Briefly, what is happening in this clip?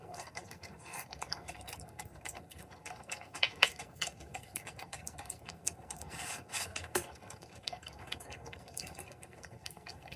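Close-up eating sounds: wet slurps, smacks and chewing of saucy noodles and chicken, with irregular sharp clicks scattered throughout.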